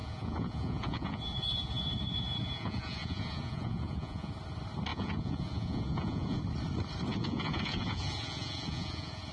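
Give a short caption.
Wind rumbling on the microphone while riding a moving motorbike, a steady low roar with the bike's running noise underneath.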